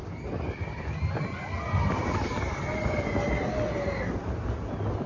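Riders on a mine-train roller coaster holding long, wavering screams over the steady rumble of the train running along its track.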